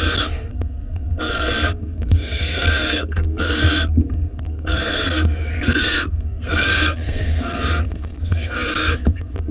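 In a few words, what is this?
barn owl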